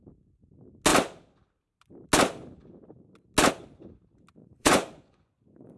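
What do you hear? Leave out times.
Zenith Z43P, an HK93-clone .223 rifle, fired as single shots.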